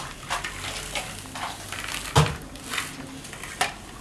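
Small plastic toy vehicles clicking and knocking as a child's hands pick them up, push them and set them down, with one louder knock about halfway through.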